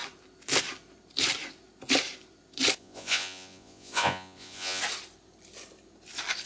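Chef's knife slicing through bomdong (Korean spring cabbage) leaves onto a cutting board: short crisp cuts at a steady pace, about one every 0.7 s, roughly ten in all.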